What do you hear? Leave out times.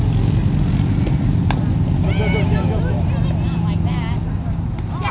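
Players and spectators talking over a steady low rumble.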